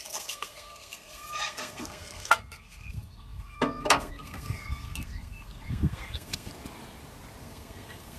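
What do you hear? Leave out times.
Birds chirping and calling, with a few sharp knocks of firewood being handled at a sheet-steel wood stove.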